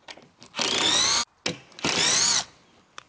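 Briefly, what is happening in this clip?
Cordless drill-driver backing screws out of a wooden shipping crate.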